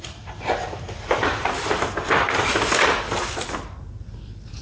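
Stiff paper shopping bag rustling and crinkling as a boxed item is pulled out of it, in irregular bursts that die away about four seconds in, over a low steady hum.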